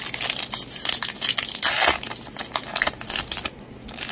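Foil wrapper of a Pokémon card booster pack crinkling as it is torn open by hand, with a louder rip about two seconds in.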